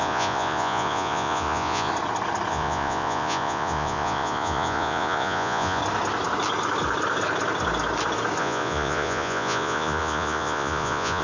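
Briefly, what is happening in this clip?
International 9300 Eagle semi-truck's diesel engine idling steadily.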